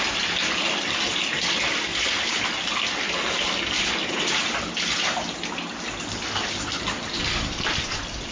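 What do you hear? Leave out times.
Laundry being hand-washed in a plastic basin of water: water sloshing and splashing as the wet clothes are scrubbed, squeezed and lifted.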